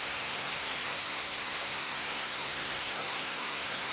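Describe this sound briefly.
Steady rain falling on garden foliage and a wet flagstone patio.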